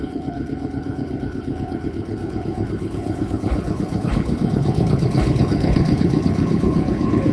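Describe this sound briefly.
Meitetsu electric commuter train pulling out of a station: the running noise grows louder as it gathers speed.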